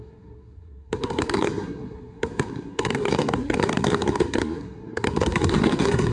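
Aerial fireworks going off in rapid volleys of bangs and crackles: a burst about one and a half seconds in, a short one soon after, then two long dense barrages that stop shortly before the end.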